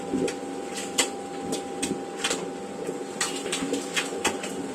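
Irregular light clicks and taps, a few a second, of utensils and a steel plate at a large flat griddle where dosas are cooking, over a faint steady hum.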